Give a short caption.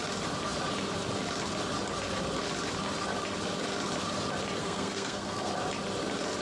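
Electric paddle mixer churning thick grey cement mix in a steel drum: a steady crackling, swishing noise with a faint steady whine underneath.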